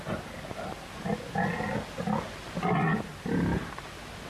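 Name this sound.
pig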